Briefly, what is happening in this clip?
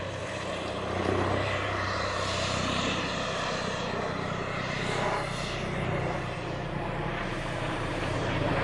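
Scale radio-controlled AS350 Écureuil model helicopter flying, its motor and rotor whine sliding down and back up in pitch several times as it passes to and fro.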